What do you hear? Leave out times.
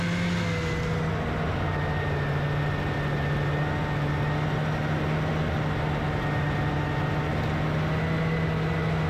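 A 1979 Scorpion Whip snowmobile's Cuyuna 440 two-stroke twin engine running steadily under way, its pitch easing slightly up and down a few times as the throttle changes.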